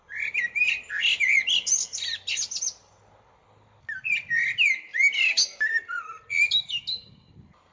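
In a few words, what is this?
bird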